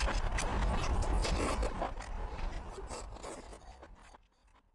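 Close-miked eating sounds: wet chewing clicks and a metal fork scraping through a tray of chili-coated food. The sound fades out over the last couple of seconds.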